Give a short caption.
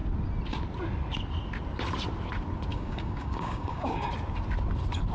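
Tennis ball being struck by rackets and bouncing on a hard court during a doubles point.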